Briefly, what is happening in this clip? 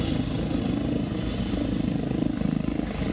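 Air-rescue helicopter running on the ground at lift-off power: a steady, dense rotor and turbine noise with a thin high whine that rises slightly. In the later part it lifts off into a low hover.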